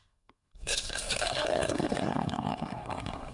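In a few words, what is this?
beer pour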